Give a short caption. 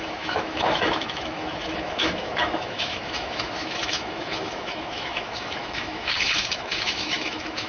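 Scattered clicks, knocks and short rustles of movement inside a wire-mesh animal enclosure, over a faint steady hum.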